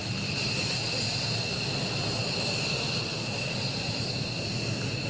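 F-15J fighter's twin F100 turbofan engines running at taxi power: a steady jet rush with a high, even whine held on two steady tones.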